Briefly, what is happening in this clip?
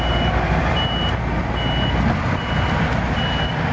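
Diesel engines of two Takeuchi compact track loaders running hard while grading dirt.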